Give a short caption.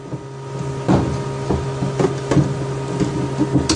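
Irregular knocks and clicks of a 25-pair telephone cable and its metal-hooded RJ21 connector being handled, coiled and laid on a wooden desk.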